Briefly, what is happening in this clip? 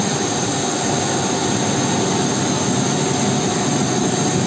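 Steady machinery drone and whir of a plastic pipe extrusion line, with a held mid-pitched hum and a high whine over a broad hiss.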